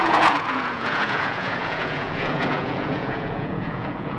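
Blue Angels F/A-18 Hornet jet flying past, its engine whine falling in pitch as it goes by. Loudest about half a second in, then a steady jet noise that slowly fades.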